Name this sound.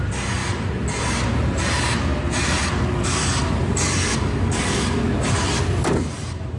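machinery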